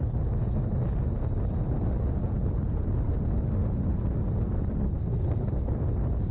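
Wind buffeting the microphone of a camera on a moving motorcycle: a steady low rumble of wind and road noise.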